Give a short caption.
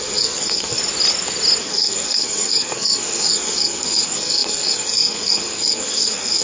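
Insects in the grass keep up a steady high trill.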